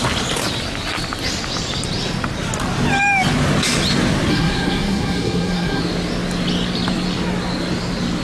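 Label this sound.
cat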